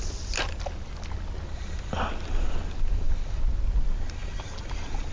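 Wind buffeting the microphone, a low rumble that grows stronger about three seconds in, with a sharp click about half a second in and a softer one a couple of seconds in.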